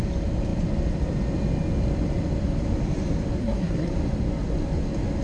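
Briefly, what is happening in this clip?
Cabin noise inside an Airbus A321neo with Pratt & Whitney PW1100G geared turbofans on approach.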